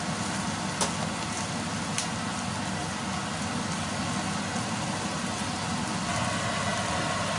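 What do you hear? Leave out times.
Steady low mechanical hum, with faint scattered crackles from chicken pieces sizzling on an electric table grill.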